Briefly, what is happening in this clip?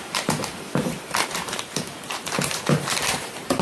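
Thin plastic packaging bag crinkling and rustling as it is cut open with scissors and the part is pulled out.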